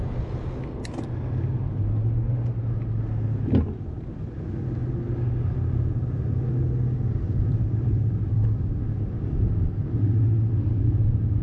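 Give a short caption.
Steady low rumble of a Specialized Stumpjumper mountain bike rolling along, with a few sharp clicks scattered through.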